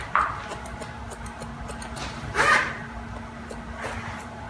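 Hair-cutting scissors snipping scissor-over-comb, a quick run of light, quiet ticks as the blades open and close along the comb. Three short swishy rustles break in, the loudest a little past halfway.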